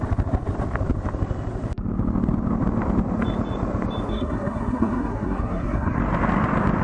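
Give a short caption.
Royal Enfield Himalayan's single-cylinder engine running, with an even low pulse as it pulls away slowly. After a cut it runs steadily at road speed.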